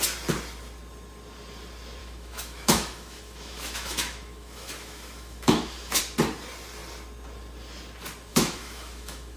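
Bare hands and feet thudding on exercise mats during burpees: short sharp impacts in clusters about every three seconds as the hands land, the feet kick back and the body lands from the jump.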